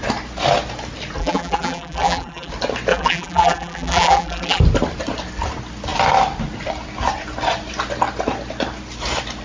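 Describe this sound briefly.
A Bernedoodle eating a half watermelon, biting and slurping the wet flesh in irregular bursts.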